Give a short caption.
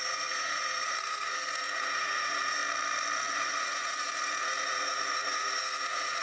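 Bench grinder running with a hardened steel bolt and slider-pin piece held against the corner of the wheel, grinding a notch into its face. A steady grinding whine.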